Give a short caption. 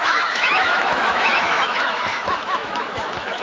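Sitcom studio audience laughing and whooping throughout.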